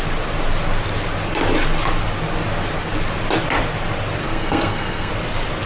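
A handful of light knocks and taps from utensils and dishes being handled, irregularly spaced, over a steady low hum.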